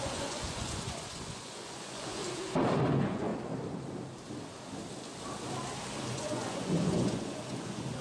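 Heavy rain pouring steadily, with a loud low clap of thunder about two and a half seconds in and further rumbles a few seconds later. The rain sound cuts off abruptly near the end.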